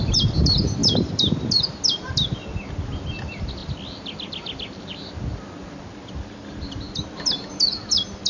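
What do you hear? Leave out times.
Songbirds singing.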